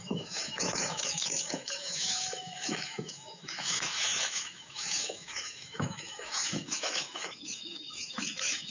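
Irregular crackling and rustling of dry grass and ground litter underfoot, with scattered clicks of handling noise.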